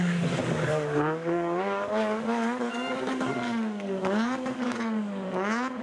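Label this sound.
car engine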